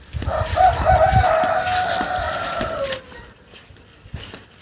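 A rooster crowing once. The call lasts about three seconds and falls away in pitch at the end.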